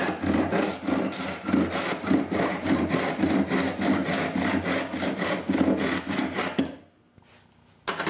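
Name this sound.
hand saw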